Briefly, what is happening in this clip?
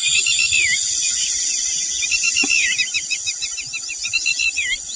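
Several birds chirping and calling.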